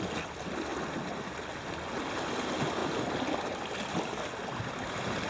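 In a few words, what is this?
wind and surf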